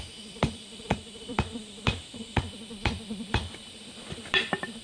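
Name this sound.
stake pounding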